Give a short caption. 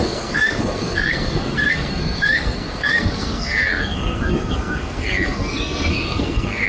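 Toucan calls from the Ramphastos group in a rainforest recording.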